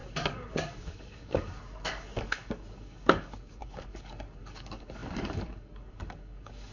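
A paperboard gift box being opened by hand: card flaps scraping and rustling, with a series of sharp taps and knocks, the loudest a little past three seconds in. A longer crinkly rustle about five seconds in as a plastic ice pack and a glass pudding jar are taken out.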